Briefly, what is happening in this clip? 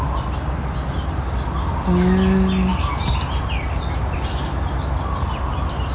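Small birds chirping over and over over a steady low background hum.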